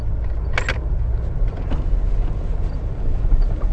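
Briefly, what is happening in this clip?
Four-wheel drive rolling slowly over a rough grassy track, heard from inside the cab: a steady low engine and tyre rumble, with a few sharp clicks and rattles.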